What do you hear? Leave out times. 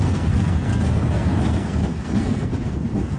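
Freight cars of a CSX train rolling past: a steady rumble of steel wheels on the rails, with clickety-clack as the wheels cross rail joints.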